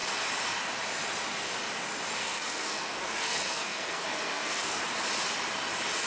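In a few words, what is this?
jet engine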